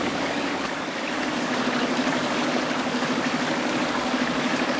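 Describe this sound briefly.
Sailboat's engine running steadily with a low hum, over the rush of water along the hull.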